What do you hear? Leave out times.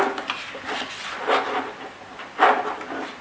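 Sheet paper rustling and rubbing as it is handled and folded against a plastic ruler, in several uneven bursts.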